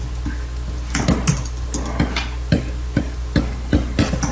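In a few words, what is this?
computer keyboard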